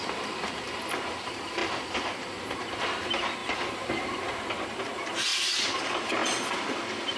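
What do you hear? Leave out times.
Small steam train running along the line: a steady rumble with irregular clicks and knocks of the wheels over the rails.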